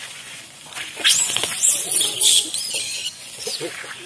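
Young long-tailed macaques squealing and chirping in high-pitched, sweeping calls. The calls start about a second in and go on for about two seconds.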